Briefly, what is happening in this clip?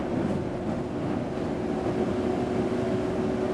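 Konstal 105N tram running along the track, heard from inside the passenger compartment: a steady rumble of wheels on rail.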